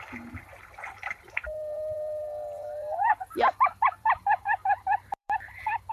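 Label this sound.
splash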